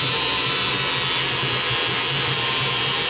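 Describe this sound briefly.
Milwaukee M18 cordless drill running steadily without a break, its motor turning a tip-up reel to wind braided line onto it; an even motor whine with no change in speed.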